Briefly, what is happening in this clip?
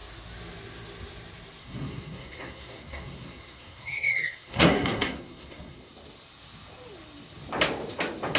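A few sharp knocks and clatters of cooking utensils being handled at a wood-fired clay stove.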